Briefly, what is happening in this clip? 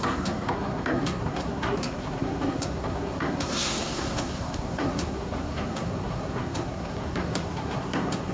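Heavy truck's engine running steadily at idle, with scattered short clicks.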